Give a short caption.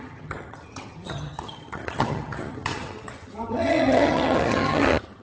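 Table tennis rally.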